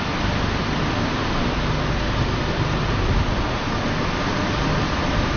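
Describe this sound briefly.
Steady loud rush of moving air with a faint hum under it, like running fans.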